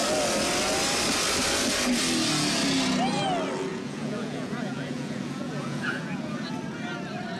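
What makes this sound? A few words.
car engine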